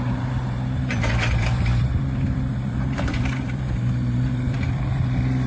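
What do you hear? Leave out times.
Kubota KX016-4 mini excavator's three-cylinder diesel engine running steadily.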